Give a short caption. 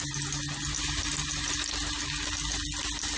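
Hot vegetable oil sizzling and crackling in a frying pan as raw meatballs fry, with more meatballs being set into the pan.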